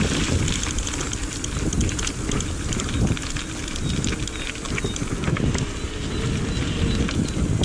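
Wind rumbling on the microphone while riding a bicycle along a rough path, with tyre noise and many small clicks and rattles from the bike.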